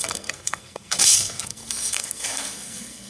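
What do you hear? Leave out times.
Handling noise from a smartphone being picked up and turned by hand.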